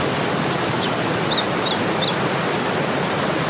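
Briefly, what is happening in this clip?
Steady rushing of flowing river water.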